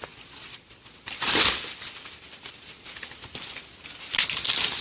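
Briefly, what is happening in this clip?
Irregular crackles, snaps and splashes of sticks and roots being pulled out of muddy shallow water.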